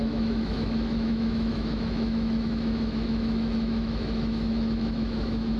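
Ship's engine machinery droning steadily, with a constant low hum over a rumble, heard from the deck of a work vessel at sea.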